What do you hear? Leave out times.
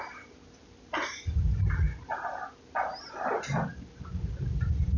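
Several faint, short vocal sounds from a pet animal.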